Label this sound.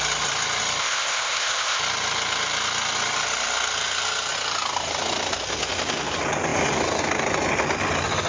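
reciprocating saw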